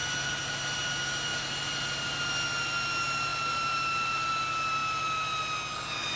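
GE Class 70 PowerHaul diesel-electric locomotive's V16 engine running hard during a stationary self-load test, with a loud steady roar and a high whine that slowly falls in pitch.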